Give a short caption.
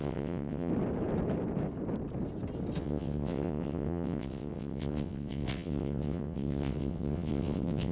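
Steady wind rumble on the microphone with scattered clicks and knocks from handling a netted lake trout and landing net in an aluminum boat.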